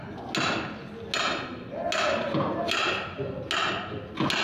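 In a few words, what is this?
film soundtrack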